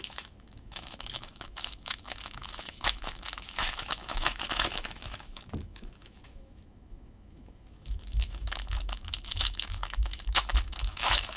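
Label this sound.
card pack wrapper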